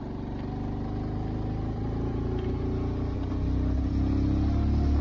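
Motorcycle engine running under way, heard from the rider's seat, growing gradually louder over a few seconds and then cutting off suddenly.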